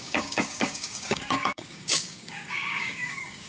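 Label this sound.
knife chopping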